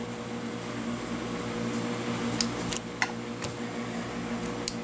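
Milling machine motor running steadily with no cut being made, a level hum. A few light clicks come in the middle as the quill is run down toward its stop.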